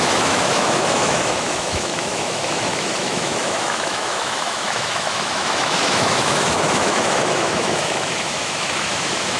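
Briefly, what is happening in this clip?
Waves breaking and washing up a pebbly beach.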